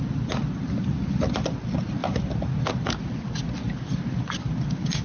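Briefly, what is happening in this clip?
Canon EF-S 18-55mm kit lens being fitted back onto a Canon Rebel XS body's lens mount: a scattering of sharp, light clicks and taps as the lens is lined up and turned, over a low handling rumble.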